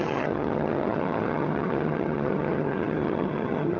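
A heavy truck's engine running steadily, as a steady noisy rumble.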